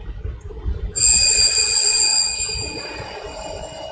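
A bright, high ringing tone starts suddenly about a second in, holds steady for over a second, then fades out, over a faint low room rumble.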